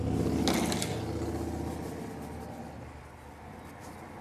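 A passing vehicle's engine hum, swelling to its loudest about half a second in and fading away over the next few seconds.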